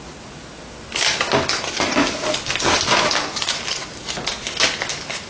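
A small plastic baggie and a paper note crinkling and rustling as they are handled and opened. The sound starts abruptly about one and a half seconds in and runs as a dense crackle for about four seconds.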